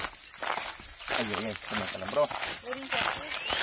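Footsteps crunching on a dry, leaf-strewn dirt trail, under a steady high-pitched insect drone, with faint voices talking in the background.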